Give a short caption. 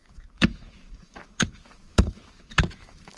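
A pick and a shovel digging into hard, stony earth.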